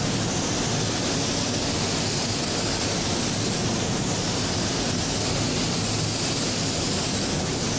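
Compressed-air paint spray gun hissing steadily as it lays a coat of clear onto a car fender. The hiss rises and falls slightly as the gun sweeps back and forth across the panel.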